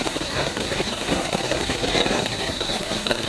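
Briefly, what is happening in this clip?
Motorcycle engine running while riding at road speed, under a steady rush of wind and road noise; the engine note shifts in pitch a few times.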